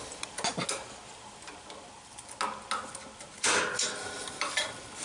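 Scattered light metallic clicks and taps of pliers and a steel snap ring being worked onto an axle shaft, with a sharper click about two-thirds of the way through.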